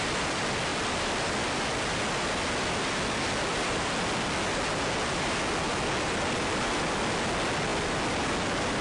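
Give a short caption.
Steady, even hiss of static, like the empty audio channel of an analog FPV video receiver.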